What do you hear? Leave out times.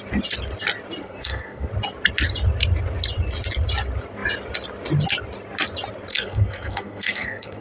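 Close-miked chewing and wet mouth clicks of a person eating rice and curry.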